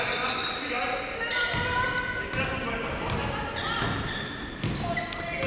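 Game sound of a basketball game in a large gym: a basketball bouncing on the hardwood court, with faint distant voices from players and spectators.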